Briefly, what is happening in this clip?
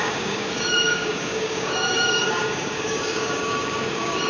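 JR Tohoku Shinkansen E4 series train running past the platform as it arrives and slows, with a steady rolling rumble.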